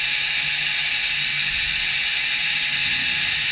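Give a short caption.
CNC milling machine running steadily while machining a part, an even mechanical whirr with a hiss-like upper band and a low hum.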